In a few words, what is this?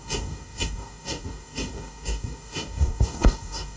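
breathing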